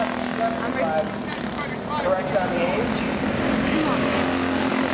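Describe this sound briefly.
Engines of several racing go-karts running together in a steady, high drone as the karts lap a dirt oval.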